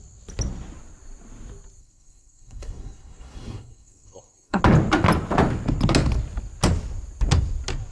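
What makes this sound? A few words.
BMX bike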